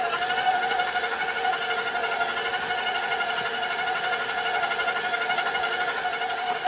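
Stand mixer motor running at a steady speed with an even whine, its attachment kneading egg into sticky bread dough in a metal bowl.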